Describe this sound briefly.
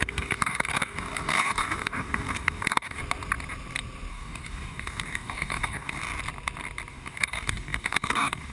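Wind rushing and buffeting over the microphone of a camera mounted on a moving motorcycle, with the bike's engine running underneath.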